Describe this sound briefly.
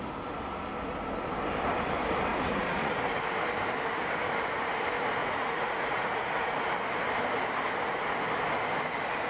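Passenger trains passing through a station.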